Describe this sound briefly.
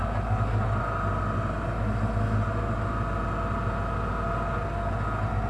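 Kellfri towable mini backhoe's engine running steadily with its hydraulics working the arm and bucket.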